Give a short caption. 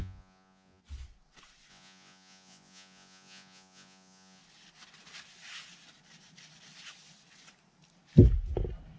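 Handling of a fishing reel's aluminium frame: a few small clicks, two dull knocks.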